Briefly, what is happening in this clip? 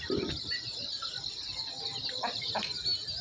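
Aseel chickens clucking.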